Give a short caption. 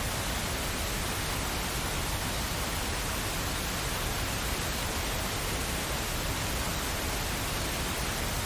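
Rain falling as a steady, even hiss.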